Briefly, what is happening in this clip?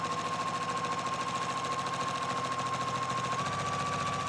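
A Juki TL-2010Q sewing machine with a walking foot stitching in the ditch through the quilt layers at an even speed.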